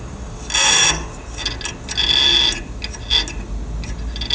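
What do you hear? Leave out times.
Check valve in a Trane heat pump's TXV bypass liquid line chattering with a buzz after the compressor shuts off.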